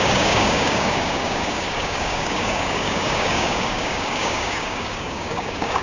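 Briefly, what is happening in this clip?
Sea surf: waves breaking and washing in, the hiss of the water rising and falling in several slow surges.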